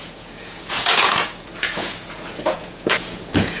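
Pasta dough being tipped out of a plastic mixing bowl onto a floured tabletop and pressed flat by hand: a few soft scuffs and rustles, then a couple of sharper knocks near the end.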